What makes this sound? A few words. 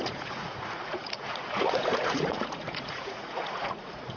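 kayak paddle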